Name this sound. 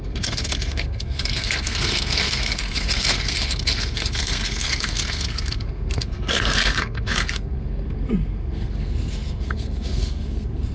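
paper wrapper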